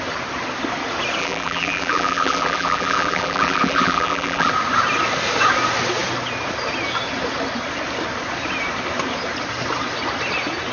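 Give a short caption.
Birds calling at dawn.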